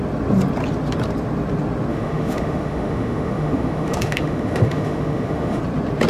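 A deck of tarot cards being shuffled and handled by hand: soft, scattered flicks and taps of the cards, with a louder brief burst of card noise near the end.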